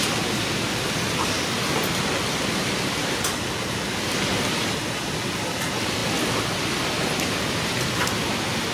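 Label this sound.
ambience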